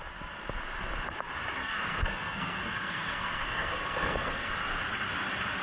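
Steady rushing noise of an indoor water park, running water and the din of the hall, with a few light knocks, the sharpest about two seconds in.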